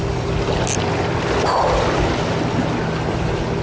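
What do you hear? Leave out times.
Steady low motor hum of a boat out on the water over wind and sea noise.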